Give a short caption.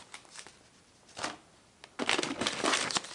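Plastic lure packages crinkling as they are handled.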